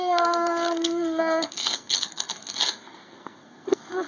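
A young boy's drawn-out hummed 'mmm', a held note falling slightly in pitch for about two seconds. About a second of hissy crackling noise follows.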